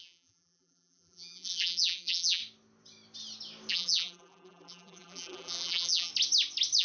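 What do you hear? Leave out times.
Caged bar-winged prinia (ciblek) singing.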